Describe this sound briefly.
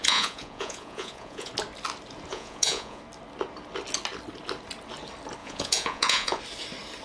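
Metal spoon and fork clinking and scraping against ceramic plates, in irregular, scattered clicks.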